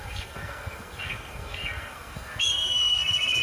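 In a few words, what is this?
black kite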